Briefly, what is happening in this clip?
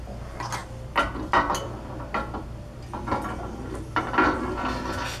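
Metal bicycle parts and hand tools clinking and knocking as a bottom bracket is taken apart: several sharp metallic clanks scattered through, over a steady low hum.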